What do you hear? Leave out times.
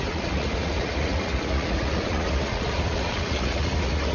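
Scania R truck's diesel engine idling, a steady low rumble heard from inside the cab.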